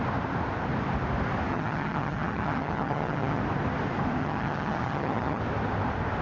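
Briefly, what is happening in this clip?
Steady road-traffic noise from vehicles crossing the Brooklyn Bridge roadway, an even continuous rush with no breaks.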